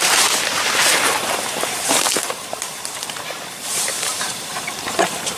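Footsteps and rustling through vegetation, uneven and irregular, with a few sharp clicks.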